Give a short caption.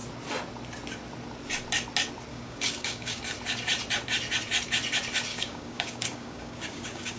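A small hand tool scraping and rubbing over unfired greenware clay as a mug is cleaned up, in quick back-and-forth strokes.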